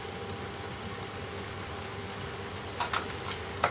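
Steady background hiss with a faint hum, and a few light clicks near the end as a small plastic yeast tub is handled.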